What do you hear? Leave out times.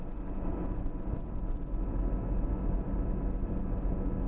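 Metal lathe turning a large aluminium pulley.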